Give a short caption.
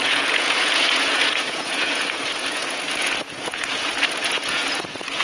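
Mountain bikes rolling fast along a dirt track: a steady noise of knobby tyres on grit and gravel.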